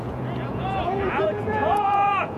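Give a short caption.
Indistinct shouting and calling from players and spectators across an open rugby field, a steady babble of voices with no clear words, over a low rumble.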